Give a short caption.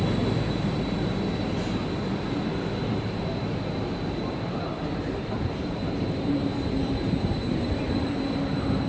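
SBB regional electric train running alongside the platform: a steady rumble with whining tones from its motors and wheels. It starts abruptly.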